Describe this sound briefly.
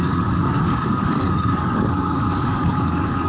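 Doosan crawler excavator's diesel engine running under load as it digs, with a steady high whine over the engine. Scattered knocks and scrapes come from the bucket working through soil and rock.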